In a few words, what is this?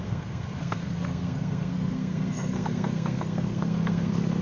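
vehicle engine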